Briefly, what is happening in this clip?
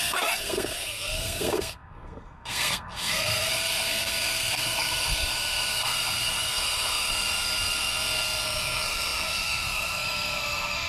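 Electric drill with a spade bit boring a hole through the base of a plastic mixing bowl.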